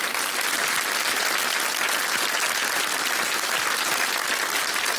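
Studio audience applauding steadily, many hands clapping at once to welcome a guest.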